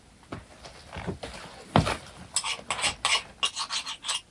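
Rustling and scraping of green onions being handled and trimmed by hand, a quick irregular run of short strokes starting about one and a half seconds in, with a single knock at its start.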